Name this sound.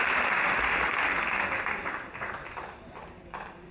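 applause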